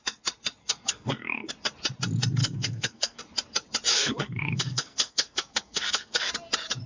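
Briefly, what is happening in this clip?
Human beatboxing.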